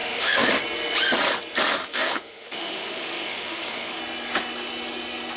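Cordless drill/driver running in four short bursts in quick succession, driving screws, over a steady background hum.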